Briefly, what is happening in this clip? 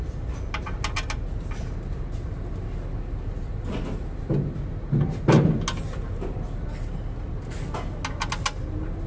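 Hand work on a truck's clutch pressure plate: a few dull metal knocks.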